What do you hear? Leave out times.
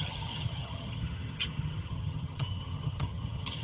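A basketball dribbled on a concrete sidewalk.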